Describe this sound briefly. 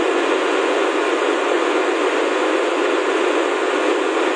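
Steady, loud machinery noise of a ship's engine room, an even hum and hiss with no rhythm or knocks.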